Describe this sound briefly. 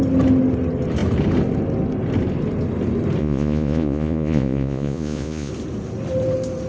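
Ride inside a MAZ-103 city bus: its engine and drivetrain run under the floor, with pitches that slowly fall, over constant knocks and rattles from the body on the road.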